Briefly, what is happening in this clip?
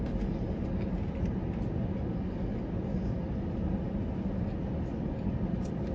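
Steady low rumble and hum of an idling car, heard from inside the cabin, with a faint steady tone. Small faint clicks of eating come through now and then.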